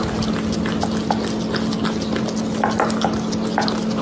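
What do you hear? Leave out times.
Golden retriever puppy licking whipped cream from the top of a jar.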